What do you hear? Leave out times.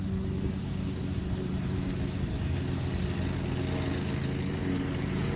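Lawn mower engine running steadily.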